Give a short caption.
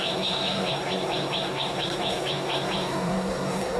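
A songbird singing.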